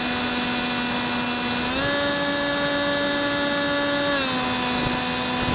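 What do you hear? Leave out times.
Hubsan Spyhawk's electric motor and propeller whining steadily in flight, picked up by the Mobius camera mounted on the plane.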